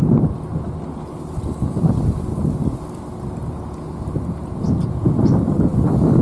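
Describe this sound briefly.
Wind buffeting the microphone outdoors.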